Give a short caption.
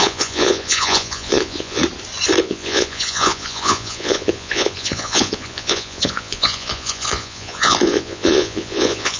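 A person biting and chewing pieces of hard green frozen ice: loud crisp crunches come in quick runs, with short pauses between the bites.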